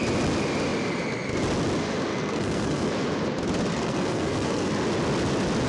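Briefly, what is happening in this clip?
Fireworks display: repeated clusters of whistling fireworks, each whistle falling in pitch, over a continuous barrage of bangs and crackling.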